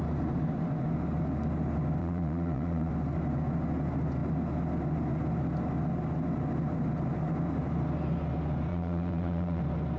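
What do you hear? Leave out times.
Steady cabin noise of a Boeing 737-800 in flight, heard inside the cabin: the CFM56-7B engines and the rush of air along the fuselage.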